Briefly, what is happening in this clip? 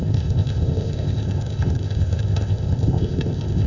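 Underwater ambience.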